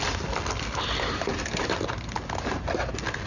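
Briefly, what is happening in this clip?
Rustling and crinkling as a cardboard LEGO box is rummaged and the plastic parts bags inside it are handled, with many light, irregular clicks.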